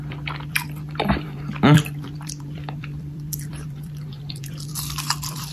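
Close-up chewing and biting of crispy battered fried chicken wings, with small scattered crunches and mouth clicks. A short, falling hum of the voice comes about one and a half seconds in.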